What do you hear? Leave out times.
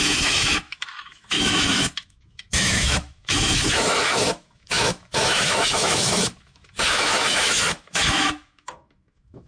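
Scraping and rubbing with a hand tool on the cast-iron water pump mounting face of an International Harvester 533's three-cylinder engine, cleaning the surface for the new pump.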